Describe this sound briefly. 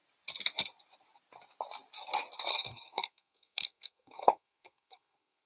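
An Upper Deck hockey hobby box being torn open and its foil-wrapped card packs pulled out and set down, crinkling and rustling in irregular bursts with short pauses.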